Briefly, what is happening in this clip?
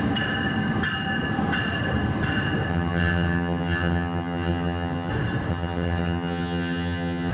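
Locomotive-hauled commuter train with bilevel coaches pulling in along the station platform, its wheels squealing steadily over a running rumble, with regular clicks of the wheels over rail joints.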